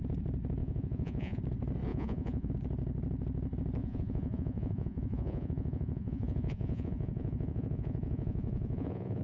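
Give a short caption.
Aprilia Shiver's V-twin engine idling steadily, with scattered light clicks and rattles.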